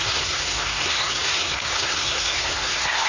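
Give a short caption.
Water trickling and splashing over a small concrete waterfall ledge into a pond, a steady rush.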